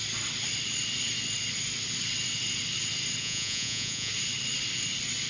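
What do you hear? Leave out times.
Steady outdoor night ambience: a constant hiss and low hum.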